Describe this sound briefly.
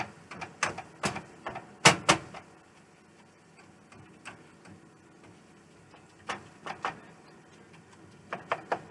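Meat chopper jabbing ground chuck against a nonstick skillet.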